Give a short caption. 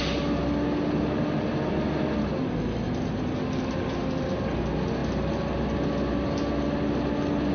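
Volvo B7TL double-decker bus's diesel engine and ZF gearbox, heard from inside the passenger saloon.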